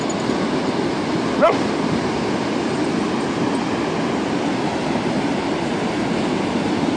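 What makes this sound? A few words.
dog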